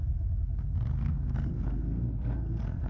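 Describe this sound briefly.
Quad bike engine running steadily under load as it drives over rough ground, with frequent short knocks and rattles from the ride.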